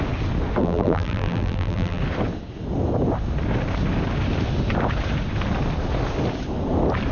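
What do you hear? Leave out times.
Wind rushing over a helmet-mounted camera microphone as a mountain bike descends a dirt trail, mixed with the tyres rolling over loose dirt and stones and the bike rattling.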